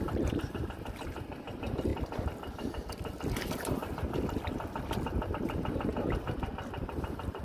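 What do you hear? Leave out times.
Small engine-driven water pump running steadily while it pumps out the canal.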